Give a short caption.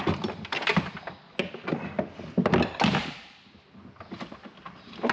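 Knocks and thunks of a starboard mounting board, fitted with battery switches and distribution panels, being lowered and worked into place inside a boat's compartment, with wires and fittings clattering.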